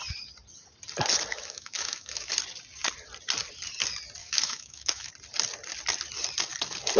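Dry twigs and leaves crackling and rustling in irregular short snaps as hands push through brush, with one much louder, deeper thump near the end.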